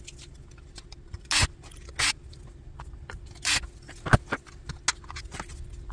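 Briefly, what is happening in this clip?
Irregular short scrapes, rubs and clicks of a carbon fiber chassis plate and small RC car parts being handled and screwed together, over a faint steady hum.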